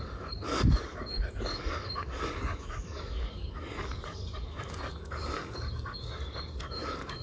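Dog whimpering, with a loud low thump about a second in.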